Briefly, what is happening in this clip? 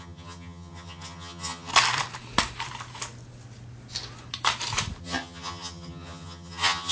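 Plastic Hulk and Iron Man toy figures being handled, with scattered clicks and rattles as the hard plastic pieces knock together, over a steady low hum.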